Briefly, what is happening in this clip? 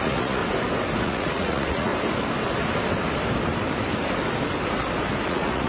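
Fast-flowing monsoon floodwater rushing through a street, a steady, unbroken wash of water noise.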